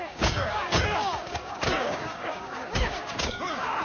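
Fight-scene soundtrack of a brawl: about six heavy punches and body blows land at irregular intervals, roughly once a second, over many men shouting and yelling at once.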